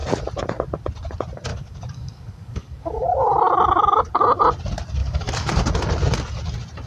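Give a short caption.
Poultry in a coop.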